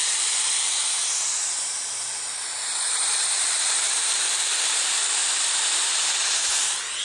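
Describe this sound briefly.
White noise hissing from a smartphone speaker, picked up by a HyperX QuadCast USB condenser microphone set to its stereo pickup pattern.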